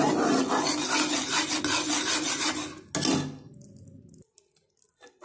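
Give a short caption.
Metal spoon scraping and clinking against a steel kadhai while stirring thick jaggery syrup for chikki.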